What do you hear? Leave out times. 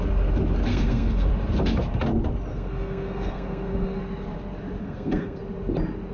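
Engine idling steadily under a service-truck compartment door being opened and tools clattering.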